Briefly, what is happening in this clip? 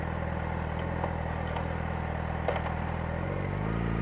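Yamaha FZ6N's 600 cc inline-four engine running.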